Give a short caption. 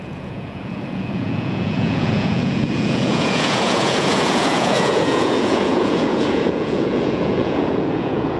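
Twin CFM56 turbofan engines of a Boeing P-8 Poseidon at takeoff power as the jet rolls, lifts off and climbs away.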